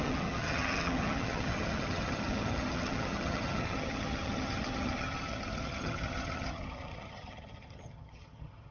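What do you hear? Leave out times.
Caterpillar D6N LGP crawler dozer's diesel engine running as the machine moves on its tracks.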